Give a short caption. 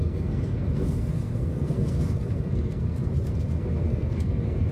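A 700 series Shinkansen running at speed, heard from inside the passenger cabin: a steady, loud low rumble of wheels on the track and air along the body, with a faint steady high whine.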